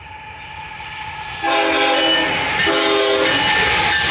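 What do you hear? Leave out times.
An approaching freight train's rumble grows louder.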